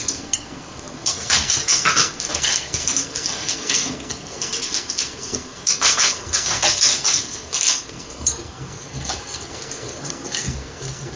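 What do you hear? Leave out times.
Fingers pressing and scraping a crumbly mixture of chopped nuts and date paste on a ceramic plate, giving bursts of crackly scrapes and small clicks off and on.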